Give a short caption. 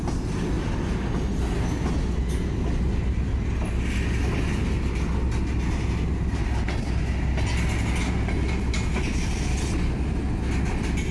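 Freight train of covered hopper cars rolling steadily past: a continuous heavy rumble of steel wheels on rail, with faint clicks scattered through it.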